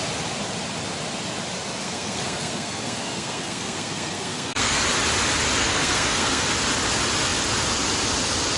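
Water pouring over a river dam: a steady rushing noise. About four seconds in, it abruptly becomes louder and brighter.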